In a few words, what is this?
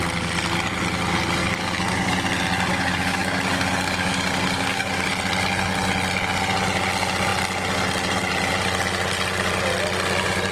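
tractor engine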